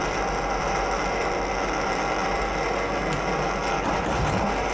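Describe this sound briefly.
Electric drain-cleaning machine running steadily, its motor spinning the cable down a kitchen drain line clogged with grease.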